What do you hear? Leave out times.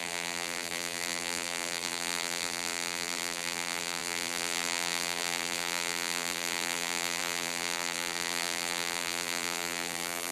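Muddy floodwater rushing.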